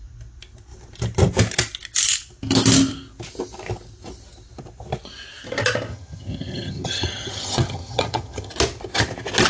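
Hands working on a cardboard display box, with scattered clicks, taps and short scrapes while the tape sealing it is undone.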